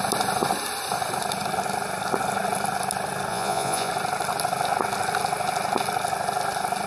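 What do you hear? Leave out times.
Underwater reef ambience heard through a camera housing.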